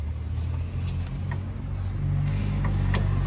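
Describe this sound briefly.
Irregular metallic clicks and clinks of a hand wrench working bolts on a car's suspension from underneath.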